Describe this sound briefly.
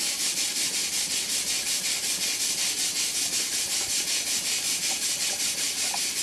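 Vintage workshop-type single-cylinder horizontal steam engine running steadily on live steam, its exhaust hissing in a fast, even rhythm.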